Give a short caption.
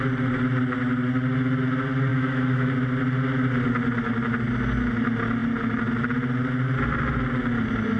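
Brushless motors and propellers of a QAV400 quadcopter droning steadily, heard through its onboard camera.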